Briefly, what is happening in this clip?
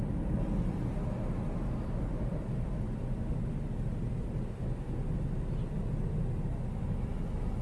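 A car idling while stopped at a traffic light: a steady low rumble, with the wash of city street traffic around it.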